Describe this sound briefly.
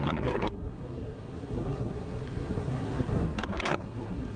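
ATV engine running as the quad rides along a dirt track.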